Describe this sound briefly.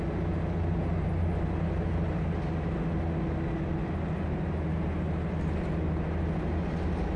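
Volvo single-deck bus running, heard from inside the cabin.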